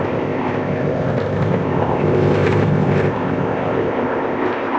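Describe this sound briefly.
Eurofighter Typhoon fighter jet's twin EJ200 turbofan engines, loud and continuous as the jet flies its display overhead.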